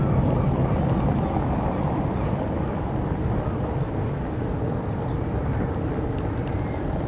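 Wind buffeting the microphone: a steady, rumbling hiss.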